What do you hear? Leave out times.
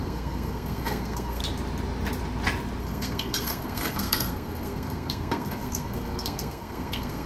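Thin stream of water running from a bathroom faucet, with scattered light clicks and taps as a kitten's clear plastic cone collar bumps the faucet and sink and the metal tag on its collar jingles.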